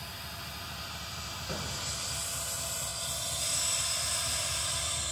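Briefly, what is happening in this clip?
Norfolk Southern diesel locomotive running as it moves a cut of autorack cars past, a low engine rumble under a steady hiss.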